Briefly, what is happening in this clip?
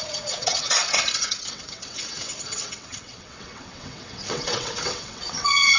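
A padlock and chain on an iron-barred gate clink and rattle as they are unlocked.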